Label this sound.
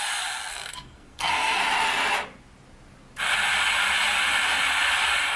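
toy excavator motor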